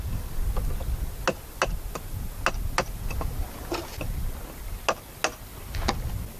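Sharp plastic knocks, mostly in pairs about a third of a second apart, as a stuck dry-fitted plastic pipe fitting is forced off its pipe. A low rumble sits under the first knocks.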